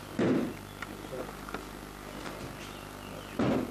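Two heavy thuds of bodies landing on a mat, about three seconds apart, with a few faint ticks between them.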